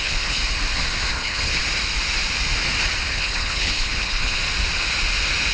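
Lehner Waterfall, running high with snowmelt, heard close up from inside its spray: a steady, loud rushing hiss of falling water.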